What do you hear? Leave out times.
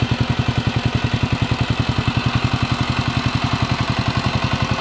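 Kamco walk-behind power tiller's single-cylinder diesel engine running steadily as it works, puddling a flooded rice paddy, with a fast, even chug.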